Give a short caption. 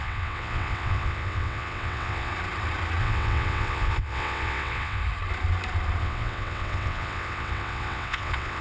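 Racing go-kart running at speed, heard from an onboard camera: the motor's pitch rises and falls with the throttle through the corners over a constant low rumble of vibration and air buffeting on the microphone.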